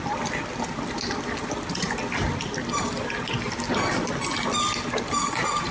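Litter of three-week-old Lab-mix puppies lapping and smacking at soft mush in a shallow feeding pan: faint, wet clicking and licking sounds from many small mouths at once. The mush is their first solid food.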